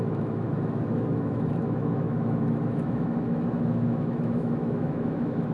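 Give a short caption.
Car driving at a steady speed: a continuous hum of engine and tyre noise on the road, its low tones drifting slightly in pitch as the speed changes through the bends.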